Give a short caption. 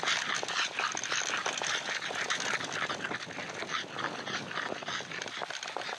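A Boston terrier breathing hard and snuffling as it runs close alongside, over a steady rushing rustle of wind and grass.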